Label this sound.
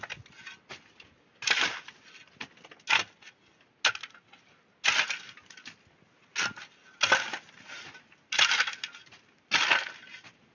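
shovel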